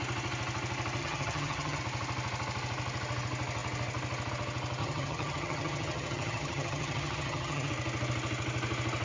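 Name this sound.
motorcycle engine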